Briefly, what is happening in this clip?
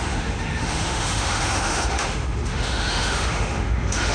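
Toy RC car's small electric motor and plastic wheels running as it drives about on concrete, over a steady low rumble of outdoor noise, with a few sharp clicks.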